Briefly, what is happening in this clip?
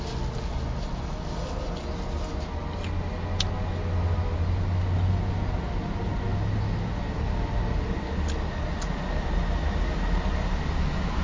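Road traffic heard from inside a parked car: a steady low rumble.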